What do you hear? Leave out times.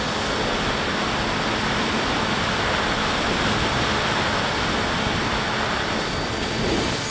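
Model airplane's motor and propeller heard from a camera on board, a steady whine with wind rushing over the microphone.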